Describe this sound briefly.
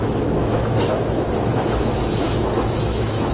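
Ichibata Electric Railway 5000-series electric train (ex-Keio 5000), heard from inside the car at speed.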